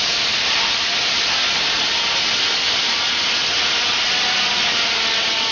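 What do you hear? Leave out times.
Old circular sawmill's large blade sawing through a log.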